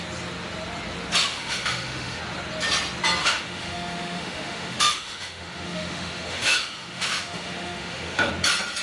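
A metal pav bhaji masher knocking and clinking against a large flat iron griddle as the bhaji is mashed. The knocks are irregular, some in quick groups of two or three, over a steady background hum.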